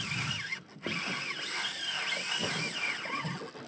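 Shimano Stradic 2500 spinning reel's drag whining as 10-pound braid is pulled off the spool: a big queenfish running against the drag. The pitch wavers up and down and the sound fades near the end.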